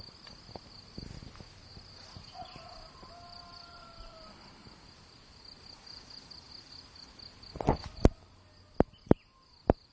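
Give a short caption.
A steady high insect trill, finely pulsing, runs throughout.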